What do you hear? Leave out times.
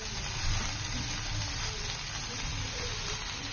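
Chicken pieces frying in olive oil on a nonstick grill pan, a steady sizzle.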